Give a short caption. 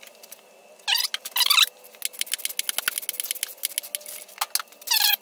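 Hand tools working metal on the front of an engine: a long run of quick, sharp clicks and clinks.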